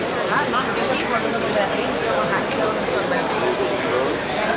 Sevilla, Provinz Sevilla, Spanien - Sevilla - Calle San Luis - people standing in a line
In the narrow street Calle San Luis during the white night. People standing and talking in a line to access the church. The sounds of voices and traffic passing by.
international city sounds - topographic field recordings and social ambiences
Sevilla, Spain, October 2016